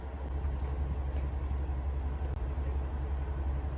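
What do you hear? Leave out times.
Diesel engine of a KiHa 47 railcar idling at a standstill: a steady low hum.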